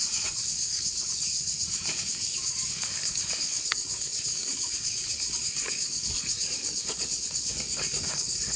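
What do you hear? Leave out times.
Steady high-pitched insect chorus, with a few brief splashes and rustles from the water as a hooked fish is pulled out.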